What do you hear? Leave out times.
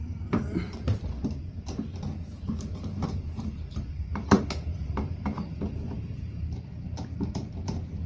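Scattered clicks, taps and knocks of a computer power supply's steel case and circuit board being handled and worked apart with a screwdriver.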